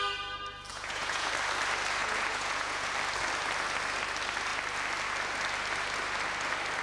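Zampogna bagpipe and shawms hold a final chord that cuts off about half a second in. The audience then applauds steadily.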